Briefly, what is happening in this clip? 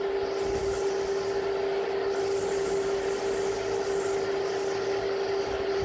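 Typhoon winds gusting and buffeting the microphone in irregular low thumps, over a continuous steady hum and an even rushing noise.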